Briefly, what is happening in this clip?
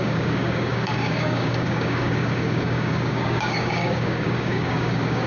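Metal spoon clinking and scraping against a stainless sauté pan as sauce is spooned out onto a plate: a few sharp clinks spread out.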